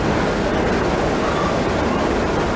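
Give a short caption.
Steady rush of water pouring from the outlet of a spiral water slide into the pool.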